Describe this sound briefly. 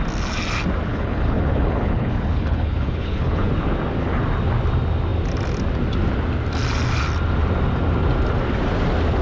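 Wind buffeting the microphone over sea water rushing and churning at the stern of a fishing boat, with the Mercury outboard running low underneath.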